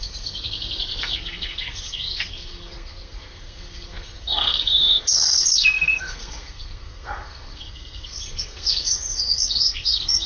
spring birds, Barr Lane, Chickerell 1